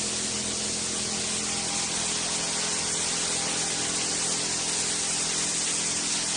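HDPE pipe shredding and washing line running: a loud, even rushing noise with several steady motor hums underneath.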